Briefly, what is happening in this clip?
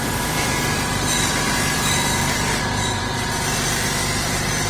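Electric buffing machine running steadily as a motorcycle silencer pipe is held against its spinning cloth wheel for polishing: a constant motor hum with a steady rushing noise over it.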